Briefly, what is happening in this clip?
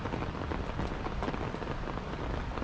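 Steady rain falling on a garden, a dense patter of drops on the plants and grass.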